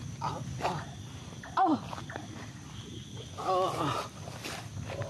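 A person's wild vocal cries. Two sharp cries fall steeply in pitch, one at the start and one about one and a half seconds in, and a longer wavering cry follows about three and a half seconds in.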